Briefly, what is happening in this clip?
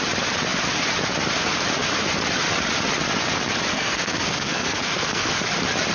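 Steady heavy rain falling on wet ground, puddles and fallen leaves, an even hiss of drops with no break.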